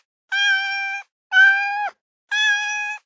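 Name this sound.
cat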